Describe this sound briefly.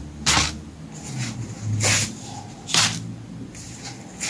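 Thin paper booklets being handled and leafed through.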